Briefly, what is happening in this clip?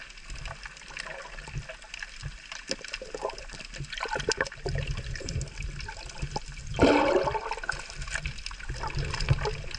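Water heard underwater.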